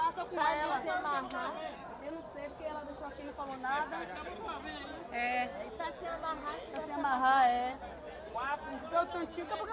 Praça Vacareza, Cachoeira - BA, Brasil - Feira, Vendedora de marisco - Market Place, a seafood saleswoman.
Feira, Sábado de manhã, uma vendedora de mariscos de coqueiros.
Market place, saturday morning, a seafood saleswoman.